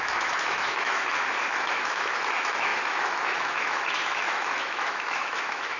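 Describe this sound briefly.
Audience applause after the piece ends.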